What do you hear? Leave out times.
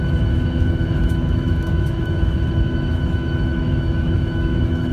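Boeing 737-800's CFM56-7B turbofan engines running at taxi idle, heard inside the cabin: a steady low rumble with a steady whine of several high tones over it.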